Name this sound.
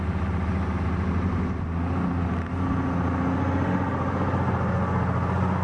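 truck engine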